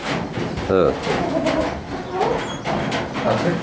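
Birds in a coop cooing quietly, a few low calls.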